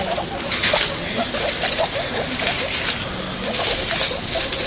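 Baby guinea pigs giving many short squeaks while scrabbling in wood shavings and hay, with rustling of the bedding as a hand reaches in among them about four seconds in.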